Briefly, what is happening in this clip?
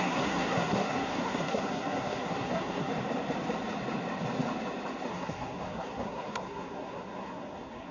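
JR 211-series electric multiple unit passing through a station at speed with wheel-on-rail running noise.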